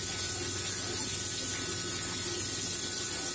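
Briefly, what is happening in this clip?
Water jets spraying from a homemade PVC-pipe rotating spray arm, the kind used to model a dishwasher's spray arms, and splashing down onto a wet tiled floor: a steady hiss with a faint even hum beneath it.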